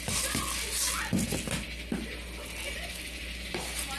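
Several sharp taps and knocks in the first two seconds, as the sesame-seed shaker is handled over the bowl. These are followed by a soft rustle of gloved hands starting to toss seasoned wild chives in a wooden bowl.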